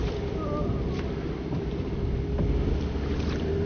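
Small river boat's motor running steadily, with wind buffeting the microphone.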